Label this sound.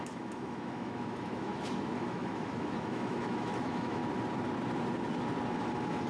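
river water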